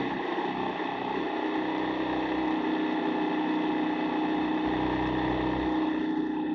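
BMW GS boxer-twin motorcycle engines running at steady track speed with heavy wind rush, heard from a camera on the back of the leading bike. The wind noise eases near the end.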